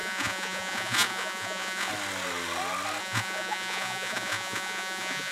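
Historic two-stroke chainsaw running hard, its engine pitch sagging and recovering as it cuts through a log. The engine speeds up sharply near the end.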